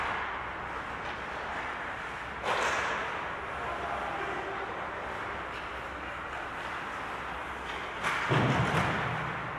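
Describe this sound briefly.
Ice hockey play: a steady wash of skates and sticks on the ice, broken by several thuds against the boards.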